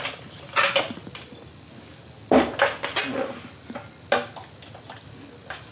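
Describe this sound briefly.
Objects being handled on a workbench: about six sharp knocks and clatters.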